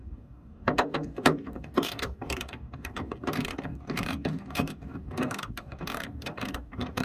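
Ratchet wrench with a socket clicking in quick repeated strokes as it works a bolt off a car trunk lid being dismantled, starting about half a second in.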